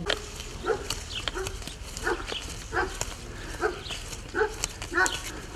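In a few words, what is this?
animal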